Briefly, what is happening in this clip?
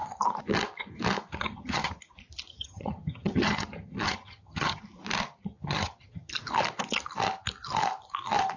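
Close-miked chewing of raw Styela plicata sea squirts: a dense run of wet, crunchy bites and chews, with louder bursts several times as fresh pieces are bitten.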